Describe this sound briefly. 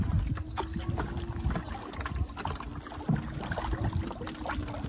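Water trickling and lapping against a plastic canoe's hull as it is paddled, with irregular knocks of the paddle and hull.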